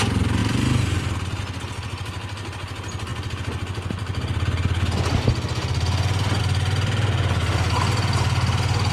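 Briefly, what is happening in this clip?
The small motorcycle-derived engine of a home-built Willys-style jeep running as the jeep drives off. Its sound swells and eases several times as the throttle is opened and closed.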